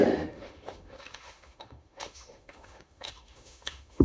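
A person eating potato wedges topped with melted cheese and bacon: a bite right at the start, then quiet chewing with a handful of short wet mouth clicks, the last one louder near the end.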